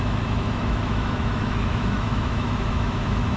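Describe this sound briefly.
Diesel engine of a Zoomlion 70 m truck-mounted concrete pump on a Mercedes-Benz Arocs chassis, running steadily to drive the hydraulics while the boom unfolds.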